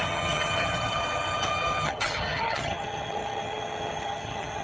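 Compact photo printer running with a steady, several-toned motor whine as it feeds the print. About one and a half seconds in come two sharp clicks roughly half a second apart, and the whine then carries on at a different pitch.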